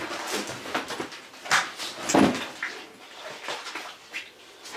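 Handling noises as a bag is rummaged through: rustling and a string of short knocks and clicks, the loudest a dull thud about two and a half seconds in.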